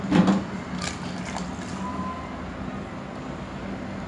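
A short clatter about half a second in, followed by a few faint clicks, over a steady low hum.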